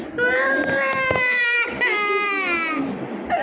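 A young girl crying in distress as blood is drawn from her arm with a syringe: two long wails, then a short cry near the end.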